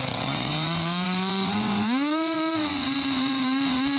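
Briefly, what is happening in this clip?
Two-stroke chainsaw cutting wood, its engine pitch rising and falling again and again.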